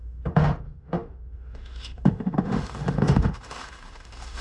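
Things being shifted on a pantry shelf: several sharp knocks and clinks of glass jars and cans against the shelf and each other, with a stretch of scraping and rustling in the middle as items are slid aside.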